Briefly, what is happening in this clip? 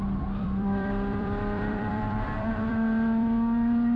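Porsche Cayman 987.2's flat-six engine heard from inside the cabin. The revs fall as the car slows into a corner.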